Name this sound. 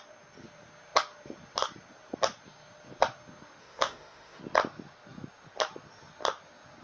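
pop-it toy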